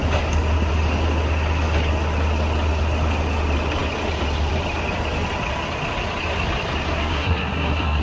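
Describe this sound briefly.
Heavy diesel engine running steadily, a deep low drone with a faint steady whine above it.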